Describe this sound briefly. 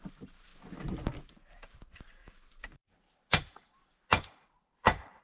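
Large stones being shifted and scraped in dirt.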